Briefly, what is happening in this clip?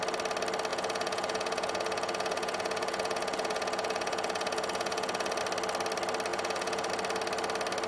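An 8mm film projector running: a steady, unchanging mechanical whirr with a hum of several even tones.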